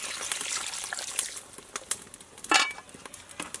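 Water poured into an aluminium cooking pot of chopped tomato and green onion, then the pot's metal lid set on with a single short clank about three quarters of the way through.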